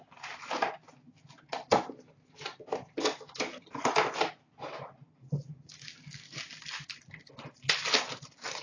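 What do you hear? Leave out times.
A cardboard box of hockey card packs is opened by hand and its foil packs are handled and torn open. It sounds like a run of short crinkles, rustles and rips.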